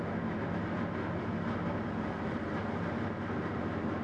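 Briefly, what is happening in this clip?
Car ferry's engines running with a steady drone as the ferry pulls away from its pier.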